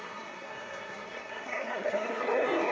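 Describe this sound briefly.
MTH RailKing ES44AC model diesel locomotive's Proto-Sound 3.0 system blowing its air horn in several blasts.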